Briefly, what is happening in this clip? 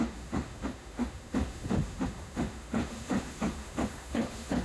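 Stanier Black Five 4-6-0 steam locomotive No. 5428 working a goods train past, with steam hissing from around its cylinders.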